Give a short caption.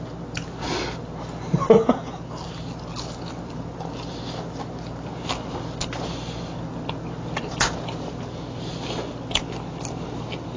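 A man biting and chewing a whole air-fried capelin (shishamo) close to the microphone: soft wet mouth clicks.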